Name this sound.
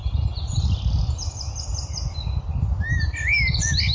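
songbird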